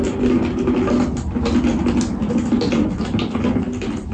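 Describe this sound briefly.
Vinegar being poured from a small bottle into a plastic water bottle, trickling in as a faint, irregular pattering of drips and small splashes.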